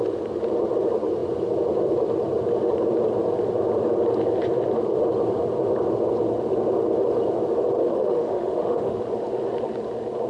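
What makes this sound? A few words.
motor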